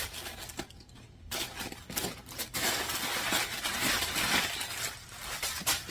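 White tissue paper crinkling and rustling as it is pulled out of a new leather tote and handled, with scattered small crackles; the rustling is light at first and fuller from about halfway.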